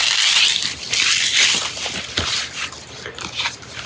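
Clear plastic shrink wrap crinkling and tearing as it is pulled off a factory-sealed Blu-ray case. It is loudest in the first second, then dies down to scattered light crackles and clicks.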